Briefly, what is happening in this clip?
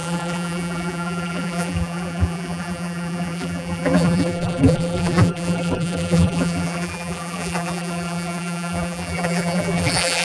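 A Dennis split-body bin lorry's diesel engine running steadily while its rear lifts tip wheelie bins, with a higher whine coming and going.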